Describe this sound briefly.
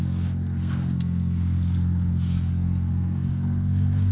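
A steady low mechanical hum, like an engine running, with faint rustling and scattered light clicks over it.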